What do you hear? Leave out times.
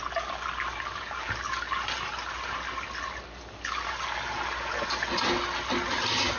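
A thin stream of tap water trickles into a sink full of soapy suds while rubber-gloved hands swish and rub through the foam.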